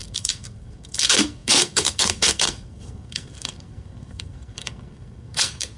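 Duct tape being pulled off its roll in short, loud rips: a quick run of them about one and a half seconds in, then a few single rips later on.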